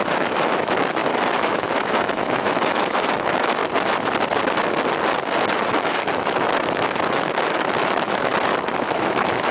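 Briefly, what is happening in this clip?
Steady rush of wind buffeting the microphone, mixed with the running noise of a moving ALn668 diesel railcar, heard from its open window.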